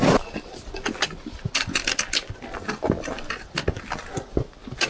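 Footsteps over rocks: irregular scuffs, clicks and knocks of boots on stone, with a few heavier steps.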